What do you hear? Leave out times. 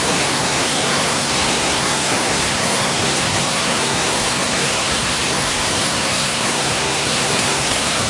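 Steady rush of flowing river water.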